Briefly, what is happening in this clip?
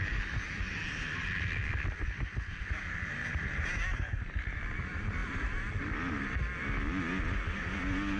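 Motocross bike engine running hard during a race, heard through a GoPro's microphone under heavy wind noise.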